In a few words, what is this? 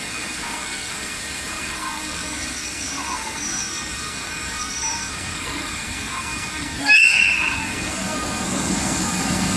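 freight train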